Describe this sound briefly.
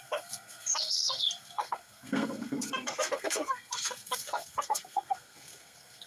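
Free-range desi (gavran) chickens clucking in repeated bursts with short pauses between them.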